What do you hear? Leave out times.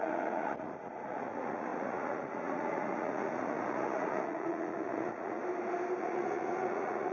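JR East E233 series electric train accelerating out of the station: its traction motor whine rises steadily in pitch over the running noise of the cars rolling past.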